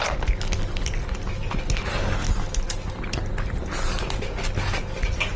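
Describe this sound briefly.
People eating rice and chicken curry with their hands: chewing and biting, with scattered clicks of fingers and food against steel plates.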